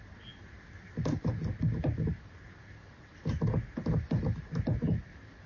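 Guinea pigs moving about in their pen: two short bursts of soft, low scuffling and thumping, the first about half a second in and the second halfway through.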